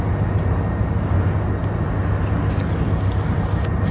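Diesel engine of a New York, Susquehanna & Western SD-series locomotive running steadily at low throttle as the unit moves slowly. A brief high squeal lasts about a second near the middle.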